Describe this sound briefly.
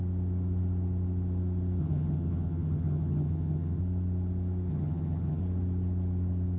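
Steady drone of a Bombardier Dash 8-Q400's turboprop engines and propellers heard inside the cabin after takeoff: a loud, deep, even hum with evenly spaced overtones above it, unchanging throughout.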